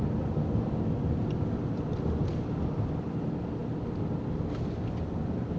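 Steady road and engine noise heard from inside the cab of a vehicle cruising along a highway: an even low rumble with a faint hum.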